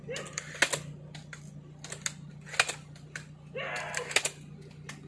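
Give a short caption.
Irregular sharp clicks and taps.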